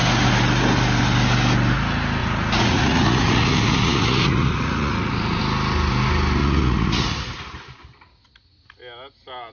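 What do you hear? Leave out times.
Gas-engine pressure washer running steadily under the hiss of the high-pressure spray on the mower deck.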